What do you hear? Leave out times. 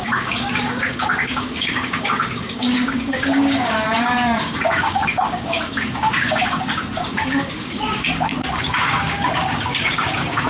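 Water boiling hard in a steamer pot, a steady dense bubbling and spattering, steaming banana-leaf-wrapped pepes.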